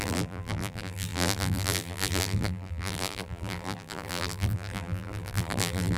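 Phone microphone handling noise: irregular crackling and rubbing with a low wind-like rumble as the phone is carried and moved about quickly.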